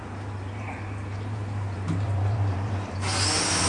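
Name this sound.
toy flying saucer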